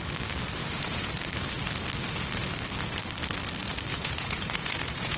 Machar municipal landfill, Canada - Refuse pile burning
Huge bonfire of wood scraps and brush burning aggressively in the middle of the landfill clearing. Gulls and crows heard toward the end. Zoom H2n with EQ and levels postprocessing. Some wind.